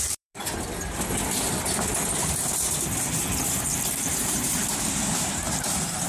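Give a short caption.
Amusement park rides running: a steady engine-like rumble with a hiss of background noise.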